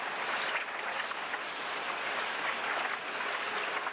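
Horizontal concrete mixer running at the batch plant: a steady rushing, rattling noise with a faint steady hum underneath.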